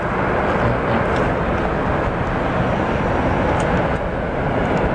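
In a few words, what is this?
jet engine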